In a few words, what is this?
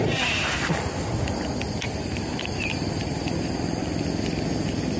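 vehicle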